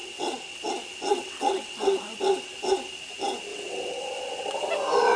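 Mantled howler monkey calling: a run of deep, rhythmic grunts, a little over two a second, that swells from about four seconds in into a continuous, louder roar.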